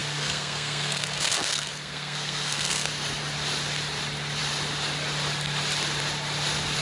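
Small motorboat's engine running with a steady hum, under wind on the microphone and rushing water.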